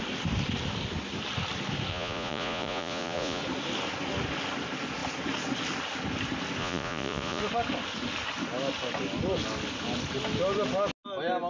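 Meat and bones bubbling and sizzling in oil and broth in a large cast-iron kazan over a wood fire: a steady hiss. Voices come in faintly in the background toward the end, then the sound cuts off suddenly.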